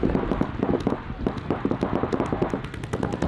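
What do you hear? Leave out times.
Paintball markers firing in rapid streams.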